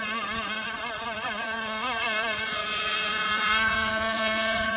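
Enforcer Stingray RC hydroplane's motor whining at full speed, its pitch wavering and then holding steady about three seconds in.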